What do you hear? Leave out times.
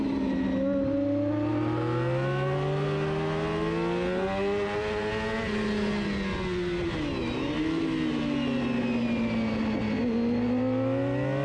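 A 400 cc supersport racing motorcycle engine, heard from on board at race pace.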